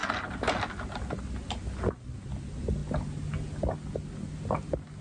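Paper takeaway bag and food packaging rustling and crinkling as it is handled, with irregular small crackles. A steady low hum runs underneath from about one and a half seconds in.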